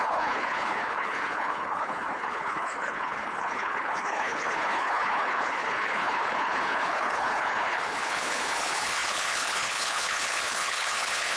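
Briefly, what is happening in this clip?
Water from a restored Victorian fountain, cast by the Sun Foundry in 1868, splashing into its stone-rimmed basin.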